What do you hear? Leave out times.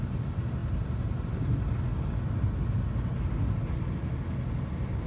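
Steady drone of a semi truck's diesel engine and tyre and road noise heard inside the cab while cruising on the highway, a constant low hum with no changes.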